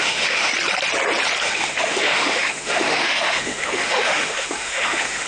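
Shallow seawater sloshing and swishing around the legs of someone wading through it, a surge of splashing with each stride, roughly one a second.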